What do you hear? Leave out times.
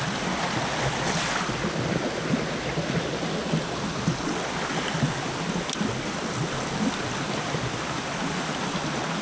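Shallow creek water rippling and rushing over a rocky bed, a steady wash of noise.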